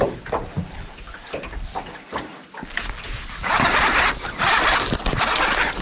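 Water splashing in bursts alongside the boat, with light knocks and a sharp click, as a hooked fish is fought close in.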